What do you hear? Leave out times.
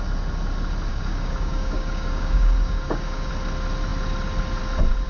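4WD SUV driving on a rough unpaved mountain road: steady engine and tyre rumble.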